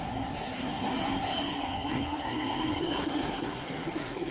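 JR West 223 series 2000-subseries electric train pulling away from the platform, its traction motors whining in slowly rising tones as it picks up speed.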